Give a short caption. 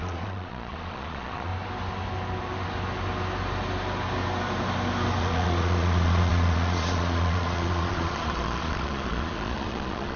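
Container freight train passing through on a far track: a steady rumble of wagons.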